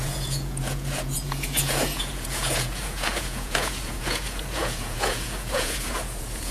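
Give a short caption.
Cloth wiping the inside of a freshly honed Harley Evolution cylinder bore: a run of short, scratchy rubbing strokes with light handling taps.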